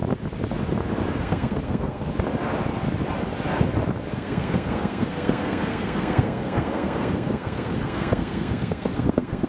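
Rough sea surf breaking and washing over a rocky shore, with wind buffeting the microphone in a low rumble. A louder wash of surf comes about three and a half seconds in.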